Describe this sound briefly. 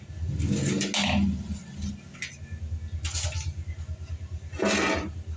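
Three short scrapes and knocks of a loose ceramic stair tile.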